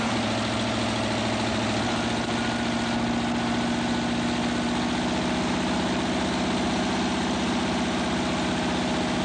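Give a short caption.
A vehicle engine idling steadily.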